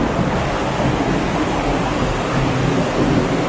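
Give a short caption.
Shallow mountain stream rushing steadily over rock ledges and small cascades.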